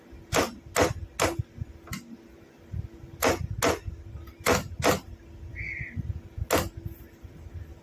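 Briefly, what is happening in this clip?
Sharp clicks of a hand-operated key switching a Morse signalling lamp on and off as code characters are flashed. About a dozen clicks come at uneven spacing, several in close pairs, over a faint steady hum.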